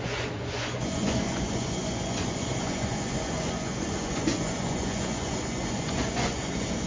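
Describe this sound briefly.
Kitchen machinery running steadily.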